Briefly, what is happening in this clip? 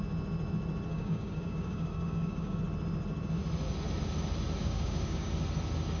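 Helicopter engine and rotor noise heard from inside the cabin: a loud, steady drone in flight.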